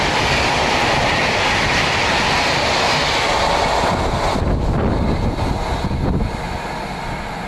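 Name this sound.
train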